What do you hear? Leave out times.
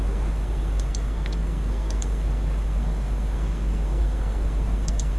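Computer mouse button clicking: four quick press-and-release double ticks and one fainter tick, over a steady low hum.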